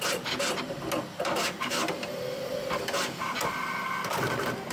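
Bambu Lab H2C 3D printer starting a print: its motors whir in steady tones that shift in pitch, mixed with repeated clicks and knocks as the toolhead and induction hotend rack move, with one louder click about four seconds in.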